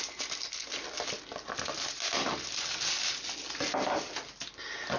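Plastic shrink wrap on a phone box crinkling and crackling in irregular bursts as it is handled and pulled off by hand.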